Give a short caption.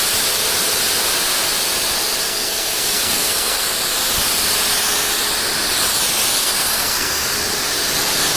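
Electric pressure washer's trigger gun spraying a jet of water over a car to rinse off the wash soap: a steady hiss that swells and fades as the spray sweeps across the glass and roof.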